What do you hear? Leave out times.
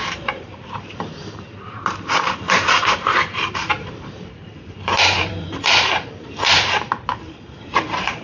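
Kitchen knife slicing a green bell pepper and tapping down onto a plastic cutting board, in irregular cuts, some single and some in quick runs, with short pauses between.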